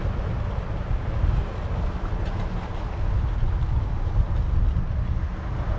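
Steady low wind rumble on the microphone while a RadRover 5 fat-tyre e-bike is ridden along a paved path, mixed with its road noise.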